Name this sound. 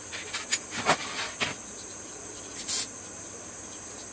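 drill press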